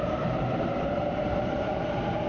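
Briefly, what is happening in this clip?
A train running with a steady, loud rumble.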